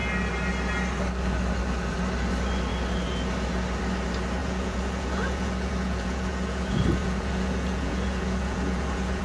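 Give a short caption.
A tanker truck's engine running steadily at idle.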